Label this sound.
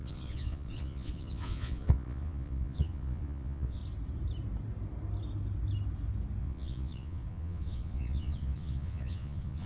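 basketball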